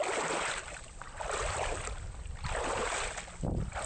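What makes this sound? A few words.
wading footsteps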